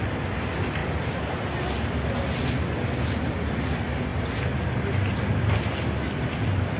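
Steady low rumbling outdoor background noise with faint, irregular light ticks.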